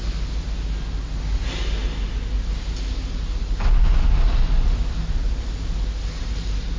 St.-Nikolai-Kirche, Alter Markt, Kiel, Deutschland - Quiet inside St. Nikolai church, Kiel, Germany
Binaural recording, Zoom F4 recorder with OKM II Klassik microphone and A3-XLR adapter.
2 October 2017